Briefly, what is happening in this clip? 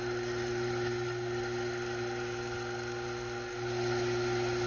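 Sherline Model 4400 mini lathe running with a steady motor whine while turning Delrin plastic.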